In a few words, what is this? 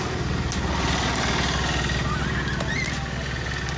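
vehicle engine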